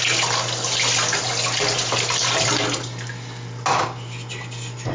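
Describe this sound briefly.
Kitchen faucet running in four spells, turned on and off, as coffee maker parts are rinsed under it, with a few sharp knocks of plastic parts against the sink in between. A steady low hum underlies it all.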